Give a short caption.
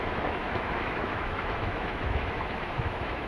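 Pyroclastic flow of rock and ash avalanching down the volcano's slope.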